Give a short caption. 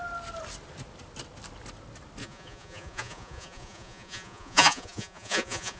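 A shovel blade scraping loose soil across concrete paving slabs.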